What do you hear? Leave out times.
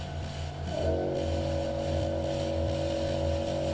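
A 200 W pulsed laser cleaning machine strips white paint from a car panel, giving a steady buzzing hum with a fine crackle.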